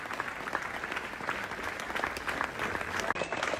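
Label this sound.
audience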